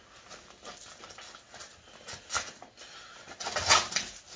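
Handling noise from tree-climbing gear being worked by hand: rustling of straps and padding with light knocks and clicks of buckles, loudest near the end.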